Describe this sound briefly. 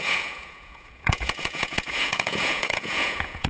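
Handgun shots fired in rapid strings: about six quick shots, a short pause, another string of about six, a few more.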